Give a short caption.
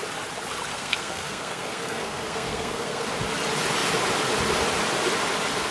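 Sea waves breaking and washing up a beach.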